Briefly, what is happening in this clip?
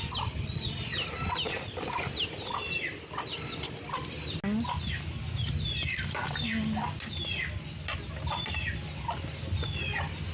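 Chickens calling, a steady string of short, high, falling peeps and clucks repeating over and over, with a few sharp clicks among them.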